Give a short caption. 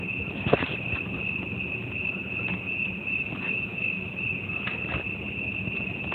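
Crickets chirping in a steady, continuous high-pitched chorus.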